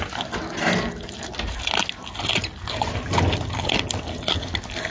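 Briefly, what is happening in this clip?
Dog crunching and chewing a turkey neck: a run of irregular sharp crunches and bites.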